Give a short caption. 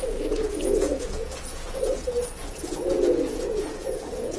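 Domestic pigeons cooing without a break, several birds' calls overlapping.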